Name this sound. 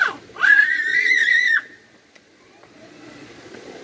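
child voice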